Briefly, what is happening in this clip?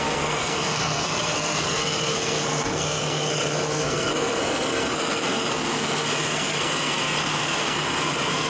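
A Ford ambulance idling, its engine running steadily at a constant pitch.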